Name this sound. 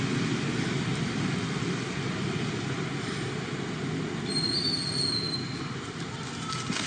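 traffic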